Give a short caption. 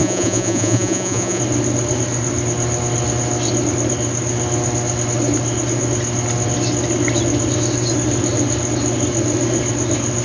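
A cricket trilling without a break, a steady high-pitched chirr over a low, steady hum.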